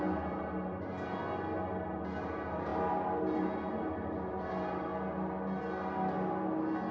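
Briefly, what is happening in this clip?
Full peal of the cathedral's seven bells, tuned to a minor motif on E-flat, ringing together. Overlapping strikes come thick and fast over the deep, sustained hum of the great Salvator bell.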